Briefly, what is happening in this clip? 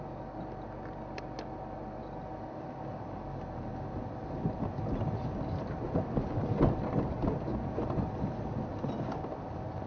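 Game-drive vehicle crawling off-road over rough ground and through grass: engine running, with scattered knocks and rattles from the body and a steady hum underneath.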